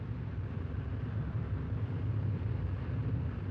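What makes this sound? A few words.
ocean surf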